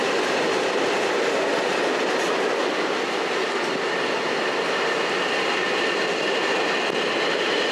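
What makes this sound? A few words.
freight train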